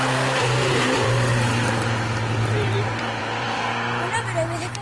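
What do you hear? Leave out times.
Classic rally car engines running hard through tight mountain bends. The first car's engine holds a loud, steady note.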